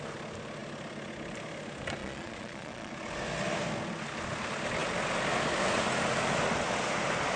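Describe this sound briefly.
Jeep Cherokee's engine running under load as it drives through a water-filled rut.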